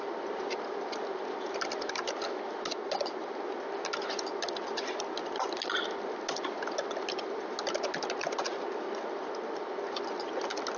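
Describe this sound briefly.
Typing on a computer keyboard: an irregular run of key clicks with short pauses between bursts, a few strokes louder than the rest.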